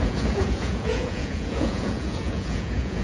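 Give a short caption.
Freight train of boxcars rolling past close by: a steady rumble of steel wheels on rail, with scattered clacks and knocks as the cars go over the rail joints.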